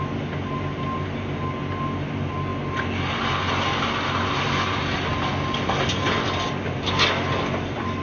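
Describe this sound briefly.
Diesel excavators running steadily, with a backup alarm beeping in a regular pulse.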